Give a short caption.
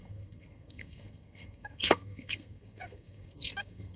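Banded mongooses giving short clucking and chirping calls while feeding, with scattered sharp clicks.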